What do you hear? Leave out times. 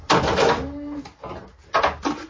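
Handling noises in a goat pen: a run of knocks and rattles from the wooden pen gate and rustling in straw bedding.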